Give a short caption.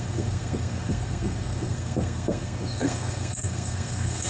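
A puppy squirming on its back on a blanket, making short, faint little noises among the soft rustle of the fabric.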